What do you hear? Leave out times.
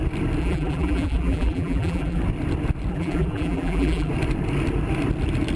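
Steady rush of wind buffeting a handlebar-mounted camera's microphone, mixed with road and tyre noise from a bicycle riding along at speed.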